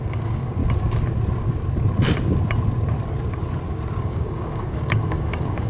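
Wind buffeting the microphone of a camera carried on a moving bicycle, a steady low rumble with faint ticks, and a brief hiss about two seconds in.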